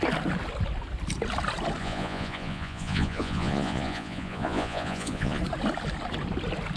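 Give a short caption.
Kayak being paddled through shallow marsh water: irregular splashes and sloshing from paddle strokes and the hull, with wind on the microphone.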